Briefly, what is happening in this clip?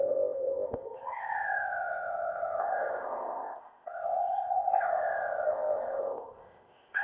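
Corgi puppy howling: three long howls, each sliding down in pitch with sudden breaks and jumps in the voice.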